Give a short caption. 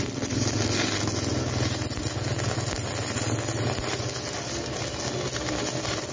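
Stick-welding arc from a Protech MK220 welder burning three 2.5 mm electrodes bundled in one holder, a load equal to a single 4.3 mm rod: a steady crackling sizzle that runs on without breaking. The rods burn evenly and smoothly.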